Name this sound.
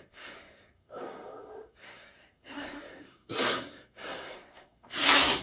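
breathing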